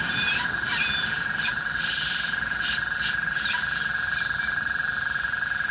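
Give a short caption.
Airbrush hissing in short, repeated sprays as the trigger is worked for fine detail.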